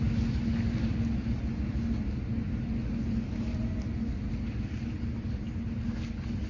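A motor running steadily, a low rumble with a constant hum, with a few faint ticks near the end.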